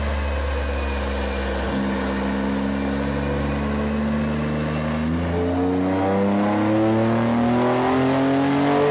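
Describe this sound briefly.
Chevrolet Colorado's 3.6-litre V6 with tuned intake and modified exhaust, revving on a chassis dyno with its rear wheels spinning on the rollers.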